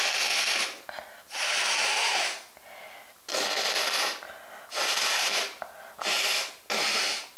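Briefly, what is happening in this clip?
A woman's forceful nasal blasts.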